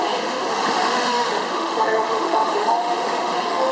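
DJI Phantom 3 Professional quadcopter hovering, its four propellers giving a steady whirring buzz, under a background of crowd chatter.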